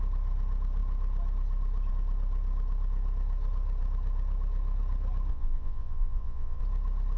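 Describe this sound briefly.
Piper PA-28-140 Cherokee's four-cylinder Lycoming engine idling steadily, heard inside the cockpit.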